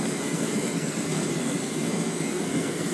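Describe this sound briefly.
Rotary packaging machine running: a steady mechanical drone from the indexing turret and its drive, with a faint high whine.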